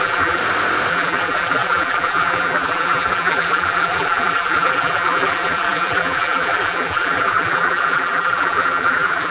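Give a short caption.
Mash Cafe Racer 250's single-cylinder engine and exhaust running at a steady cruise, heard from on board with wind noise over the microphone.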